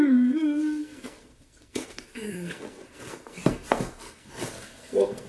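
A man's short, wavering hum, then a cardboard box being pulled open by hand: scattered scrapes and knocks of the flaps and lid.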